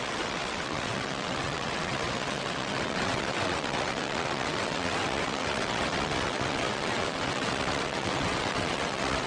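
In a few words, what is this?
waterfall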